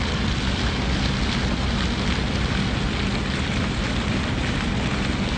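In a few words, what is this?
fountain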